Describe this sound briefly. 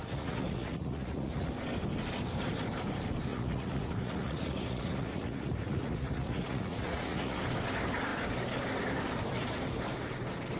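Class 42 'Warship' diesel-hydraulic locomotive D832 pulling under power on its single working Maybach V12 engine. The engine is heard with a steady rush of wind on the microphone and running noise from the moving train.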